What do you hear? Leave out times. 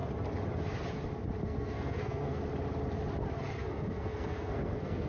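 An open wooden passenger boat under way on choppy water. Its engine runs steadily under heavy wind buffeting on the microphone and water splashing along the hull.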